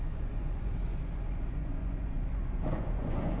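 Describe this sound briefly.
Volvo EC950E crawler excavator's diesel engine running steadily under load with a hydraulic whine.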